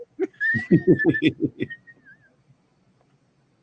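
A burst of laughter in quick pulses, about six a second, with a thin high whistling tone over it that wavers and fades out about two and a half seconds in.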